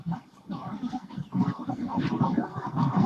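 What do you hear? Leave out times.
Strands of pink shell beads clicking and rustling against each other as they are handled.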